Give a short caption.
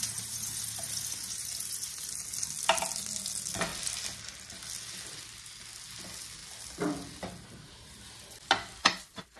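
Butter sizzling under bread slices toasting on a flat iron tawa, with a wooden spatula scraping and tapping the pan now and then.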